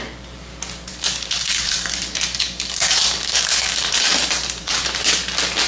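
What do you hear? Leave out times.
Foil trading-card pack wrapper being crinkled and pulled open by hand.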